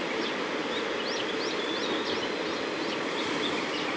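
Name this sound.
birds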